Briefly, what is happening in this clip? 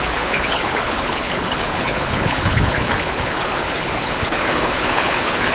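Steady rain falling, with a few low rumbles of distant thunder now and then.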